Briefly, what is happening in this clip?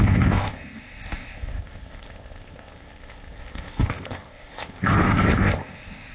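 A diver breathing through a regulator underwater.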